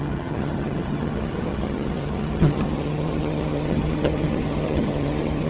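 Steady mechanical hum with a held tone, like a fan or air-conditioning unit running. About two and a half seconds in there is a single short knock as a perforated plastic panel is tipped against a plastic wheelie bin.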